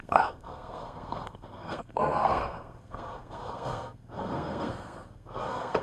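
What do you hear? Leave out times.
A person breathing close to a helmet-mounted camera's microphone.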